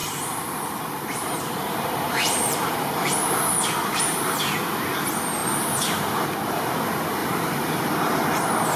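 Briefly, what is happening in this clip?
Steady rushing outdoor background noise, like distant traffic or wind.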